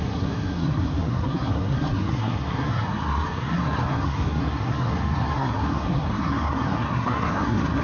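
A local bus driving along a road, heard from inside the cabin: a steady low rumble of engine and road noise.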